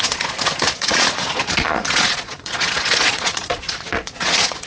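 Thin clear plastic toy bag crinkling and rustling in irregular bursts as it is cut open with scissors and the toy is pulled out.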